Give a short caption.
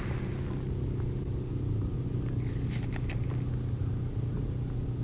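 A steady low hum from a motor or engine running.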